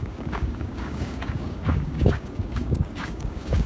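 Footsteps on a snow-covered sidewalk as a person walks a husky on a leash, about two or three irregular steps a second.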